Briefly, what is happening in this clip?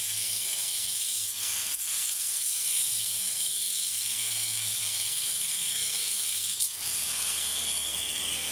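Hand wrench clicking steadily as the new U-bolt nuts are run down on the rear leaf-spring plate of a 4-inch lift kit.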